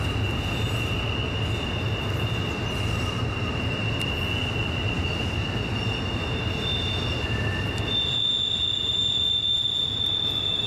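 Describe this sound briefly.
Double-stack intermodal freight train's well cars rolling past, with a low rumble and loud, steady, high-pitched wheel squeal from the flanges grinding on the curve.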